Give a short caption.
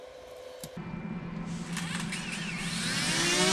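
Small quadcopter drone's propellers whining.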